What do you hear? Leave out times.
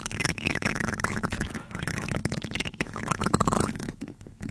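Two plastic spoons scraping and rubbing over a microphone's mesh grille, a close, dense scratching of many quick strokes.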